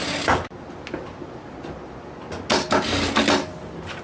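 Jack A4E industrial lockstitch sewing machine stitching a seam, then stopping abruptly with a sharp click about half a second in. A few sharp clicks follow near the end.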